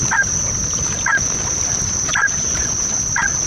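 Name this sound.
bird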